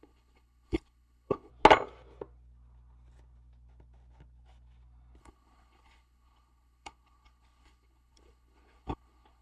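Small steel square being handled and set against a styrene girder piece on a wooden work board: a sharp tap and then a louder metallic clatter about one and a half seconds in, a single click later, with faint scratching and rubbing of fingers and metal on the plastic in between.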